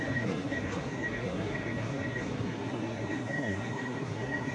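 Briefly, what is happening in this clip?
Electric train running through the station.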